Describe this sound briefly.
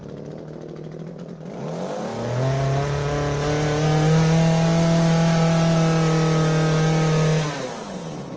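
Two-stroke engine of an ECHO PAS2620 power head driving an articulating hedge trimmer, at full throttle while cutting.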